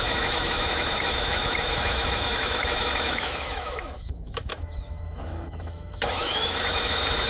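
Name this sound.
car engine starter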